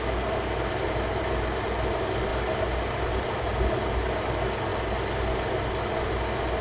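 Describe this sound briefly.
Night insects calling: a steady fast trill with regularly repeated paired chirps above it, over a steady low hum.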